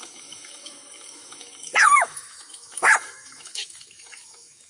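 Two short, loud animal calls like barks, about a second apart, over the faint trickle of coffee running from a Mr. Coffee drip maker into its carafe.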